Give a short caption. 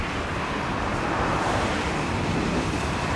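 Loaded covered-hopper grain train rolling past, a steady clatter of steel wheels on rail.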